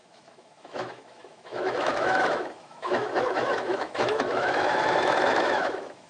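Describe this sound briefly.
Domestic electric sewing machine stitching in stop-and-start runs.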